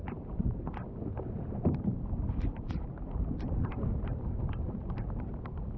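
Storm wind buffeting the microphone in gusts, with many irregular sharp taps of water on the kayak scattered throughout.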